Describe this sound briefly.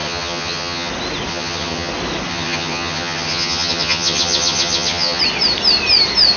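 Songbirds singing faintly over quiet open-country ambience: a steady scatter of short high chirps.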